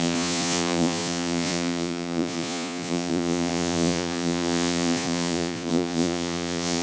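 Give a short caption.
Skis sliding and scraping over snow during a downhill run, with wind rushing over the microphone.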